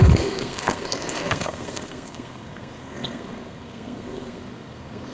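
Footsteps and rustling through dry leaf litter and undergrowth, with a few sharp crackles in the first two seconds, then only faint background.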